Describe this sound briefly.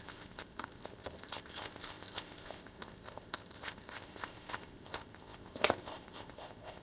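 Holland Lop rabbit chewing cabbage.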